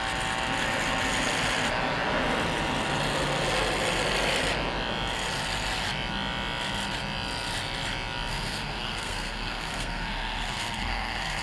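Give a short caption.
Nose and ear hair trimmer running continuously with a steady electric buzzing whine.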